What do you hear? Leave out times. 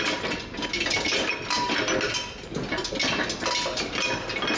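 A 21 mm socket wrench is spun around a 7 mm hex key to run the top nut off a Volkswagen Tiguan front strut's piston rod.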